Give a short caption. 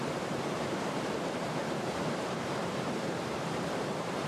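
Steady rushing of a fast-flowing stream over rocks, an even, unbroken wash of water noise.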